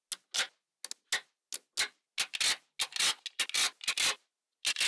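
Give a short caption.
Small magnetic balls clicking and snapping together as strips and chains of them are laid onto a slab of balls. The clicks come in quick clusters with short gaps, and a few longer stretches of rapid clattering.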